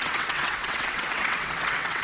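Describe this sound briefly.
Audience clapping together in applause for a prize winner as his name is called. It starts abruptly and holds steady throughout.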